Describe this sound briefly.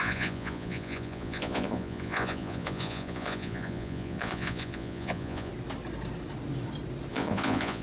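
Scattered light clicks, taps and scrapes of metal and hand tools being handled at a jeweller's bench, as a hollow gold bangle is set in steel cross-locking tweezers on a soldering block.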